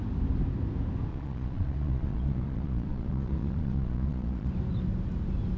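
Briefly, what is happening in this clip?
Steady low engine rumble, holding an even pitch throughout.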